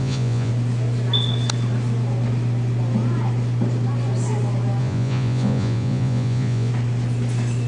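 A loud, steady low hum with faint, indistinct voices murmuring beneath it, and a short high-pitched tone about a second in.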